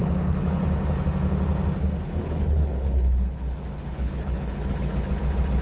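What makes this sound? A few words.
tractor engine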